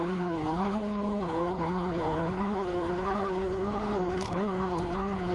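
Yamaha YZ125 single-cylinder two-stroke motocross engine running hard on the track, its revs held high and wavering up and down as the throttle is worked.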